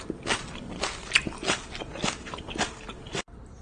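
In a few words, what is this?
kissing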